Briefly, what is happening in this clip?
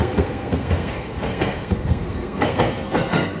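JR East E231-1000 series electric train pulling away: its inverter and traction motors whine in several tones that rise in pitch as it speeds up, over a growing rumble of wheels on rail.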